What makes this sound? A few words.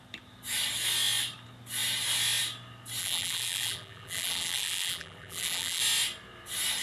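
file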